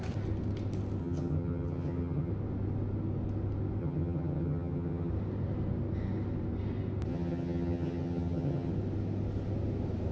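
Steady low machine hum, even throughout, with a few faint light clicks.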